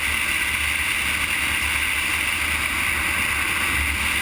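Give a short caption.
Steady wind rush on the microphone of a camera moving along an asphalt road, with a continuous low rumble underneath and an even hiss.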